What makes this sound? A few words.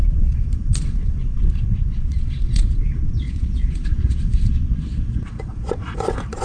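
knocking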